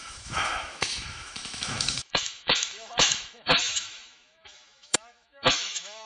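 Shots from a paintball marker: from about two seconds in, seven sharp cracks, four fast ones about half a second apart, then three more spaced out. Before them there is busy rustling and movement noise with a couple of sharp pops.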